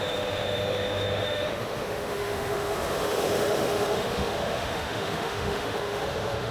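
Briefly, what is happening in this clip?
Lionel model trains running on the track, a steady rolling clatter of wheels and motors.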